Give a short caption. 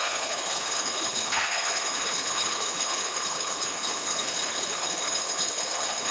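Die forging hammer striking a hot workpiece in a few separate blows.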